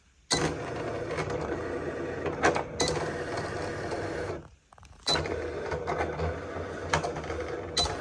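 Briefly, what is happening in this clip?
Cricut vinyl cutter cutting vinyl on its mat.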